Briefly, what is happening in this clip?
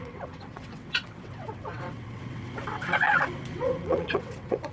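A mixed flock of domestic chickens and helmeted guineafowl calling and clucking.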